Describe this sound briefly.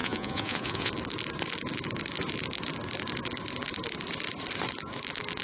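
Open wood fire crackling densely with many sharp pops, a marmot carcass lying in the flames being singed.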